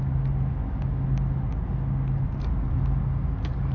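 A steady low mechanical hum over a rumble, dropping out briefly about once a second, with a few faint clicks.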